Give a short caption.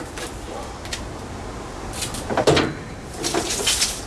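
Handling noise from feeding an electrical cable through a bus's engine bay.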